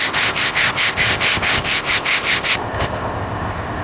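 Sandpaper rubbed quickly back and forth by hand along a coated cabinet face frame, about five strokes a second, stopping about three-quarters of the way through. The sanding scuffs the factory coating so the glue will bond.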